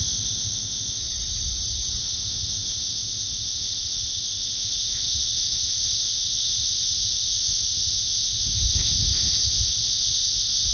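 A chorus of cicadas buzzing in one steady, high-pitched drone that grows slightly louder in the second half, over a low rumble.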